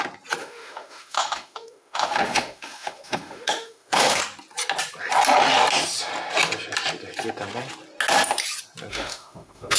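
A computer motherboard being handled on a workbench: irregular clatter and metallic rattles, with sharp knocks about three and a half seconds in and again near the end as the board is tipped and set down.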